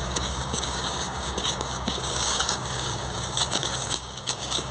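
Dry leaves, grass and loose soil crackling as a metal-detecting pinpointer is pushed about a freshly dug hole, with many small scattered clicks. The pinpointer gives no beep.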